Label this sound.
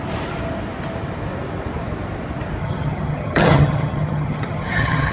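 train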